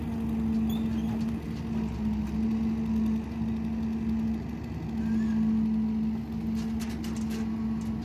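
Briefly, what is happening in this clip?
Freightliner M2 grapple truck's diesel engine running steadily with a constant hum, powering the hydraulic knuckleboom grapple.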